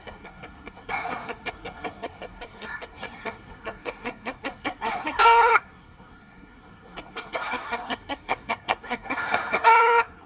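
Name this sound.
chicken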